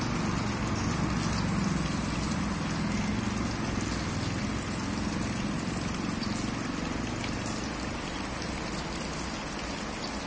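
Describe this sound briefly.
Steady road traffic noise from the toll road.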